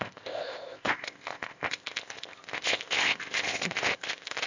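Plastic chocolate-bar wrapper being crinkled and torn open by hand. The crackling is busiest about two and a half seconds in.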